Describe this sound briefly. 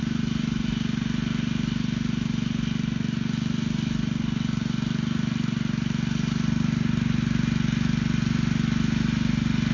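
Small gas engine of an Earthquake tiller running steadily under load while pulling a hiller attachment down a potato row.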